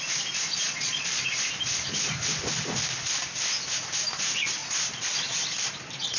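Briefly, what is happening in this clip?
Chickens clucking now and then, over a fast, steady scratchy ticking.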